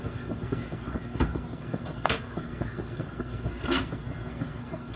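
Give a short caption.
Wooden spatula scraping and tossing noodles in a metal wok as they stir-fry over a gas flame, with a few sharp knocks of the spatula against the pan over a steady low hum.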